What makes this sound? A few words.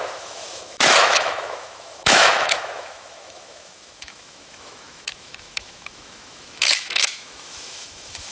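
shotgun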